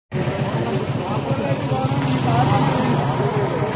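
A motorcycle engine running steadily at low revs, with people talking over it.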